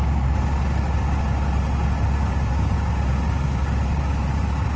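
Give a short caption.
Helicopter engine and rotor droning steadily in flight, heard from inside the cabin; the noise is loud and heaviest in the deep bass.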